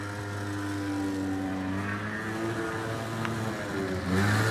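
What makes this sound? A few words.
scooter engine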